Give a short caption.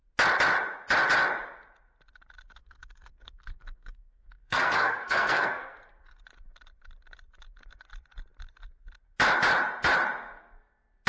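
Shot timer's start beep.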